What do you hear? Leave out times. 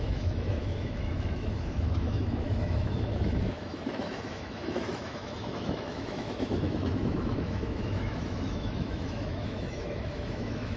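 Double-stack intermodal container train's well cars rolling past, steel wheels on rail with a clickety-clack.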